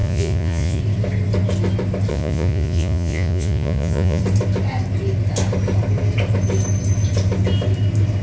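Steady low electrical hum from an induction cooktop, with faint short runs of quick ticking and a few small clicks as a lemon is squeezed by hand over the pot of curry.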